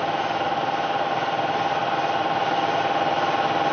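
A milling machine's 2-inch Sandvik indexable-insert face mill taking a steady cut across a flat metal bar held in a vise: an even cutting hiss with a constant whine, growing slightly louder.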